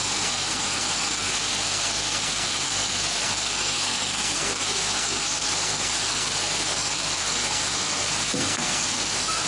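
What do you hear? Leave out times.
Steady sizzling hiss of chopped radish greens cooking in a steel pan as they give off their water.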